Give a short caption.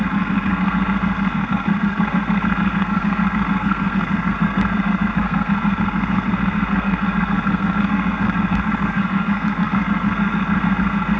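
A motorcycle engine revs.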